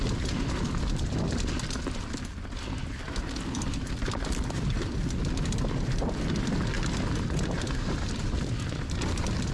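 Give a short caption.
Mountain bike riding down a rough dirt trail: steady low rumble of tyres and rushing air, with many quick rattles and knocks from the bike over bumps.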